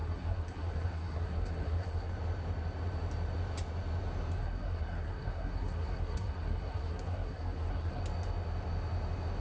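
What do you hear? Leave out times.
Freight train rolling past: a steady heavy rumble from the cars, with scattered clicks from wheels over rail joints and a faint, steady high-pitched ring from the wheels.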